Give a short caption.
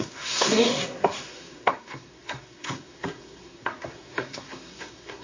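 Kitchen knife chopping rosemary leaves on a wooden cutting board.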